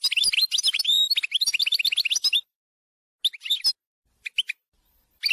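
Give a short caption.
European goldfinch singing.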